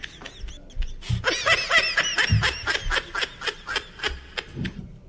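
A man laughing in high-pitched giggles: a short laugh at the start, then a long, quick run of laughs from about a second in that stops about four and a half seconds in.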